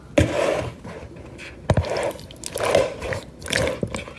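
Raw chicken pieces in a yogurt and spice marinade being mixed in a plastic bowl: a run of wet squelching bursts with short pauses, and one sharp knock about two and a half seconds in.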